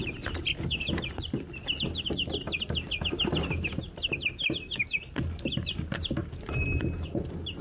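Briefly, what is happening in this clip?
A brood of Wyandotte chicks peeping constantly in rapid high cheeps, with sharp clicks and rustles from the chicks pecking and scratching in pine shavings.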